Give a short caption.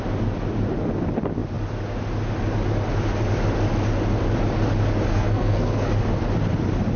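Wind buffeting the microphone over a steady low hum from the ship under way, with the rush of the sea.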